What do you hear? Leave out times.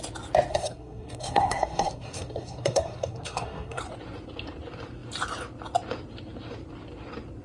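Close-up chewing and crunching of powdery crushed ice, a long run of small crisp crunches with a few louder bursts.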